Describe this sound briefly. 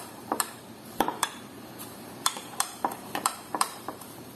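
Dishes and utensils clinking and clattering.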